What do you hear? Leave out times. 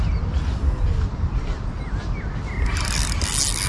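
A fishing reel being wound in bursts, giving a fast clicking whir.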